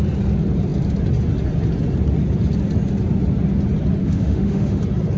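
Passenger-cabin noise of an airliner in flight: a steady, loud low rumble.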